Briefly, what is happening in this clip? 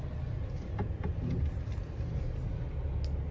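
Steady low road rumble inside a moving car's cabin.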